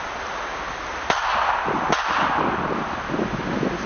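Two sharp gunshot cracks, under a second apart, in field combat audio, followed by a steady rushing noise.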